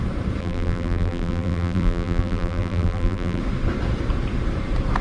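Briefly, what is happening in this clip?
Steady low rumbling background noise, with a few light clicks scattered through it.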